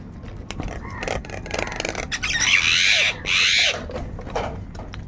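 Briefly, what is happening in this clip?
House crows cawing as a flock feeds.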